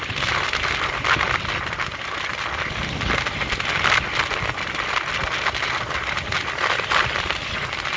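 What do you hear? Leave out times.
Wind rushing and crackling over a helmet-mounted camera microphone on a moving motorcycle, with a low rumble of engine and road underneath.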